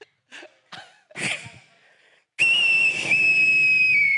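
A chiflador whistling firework going off: a few short crackles, then a loud, steady, high-pitched whistle about two seconds long that drops slightly in pitch near the end before dying away.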